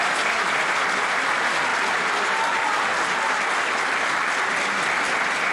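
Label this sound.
applause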